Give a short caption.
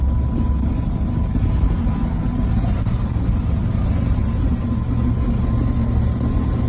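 Steady low rumble of a truck's engine and tyres heard from inside the moving cab.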